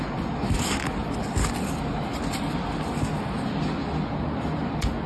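Hands handling a tulle tutu skirt against a plastic high-chair tray: a few light clicks and short rustles, over a steady low background hum.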